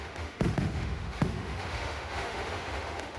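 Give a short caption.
Fireworks going off: a single bang, a short lull.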